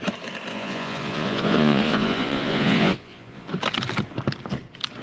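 A box cutter slicing along the packing-tape seam of a large cardboard box in one continuous cut of about three seconds that stops suddenly, followed by cardboard flaps rustling and knocking as the lid is pulled open.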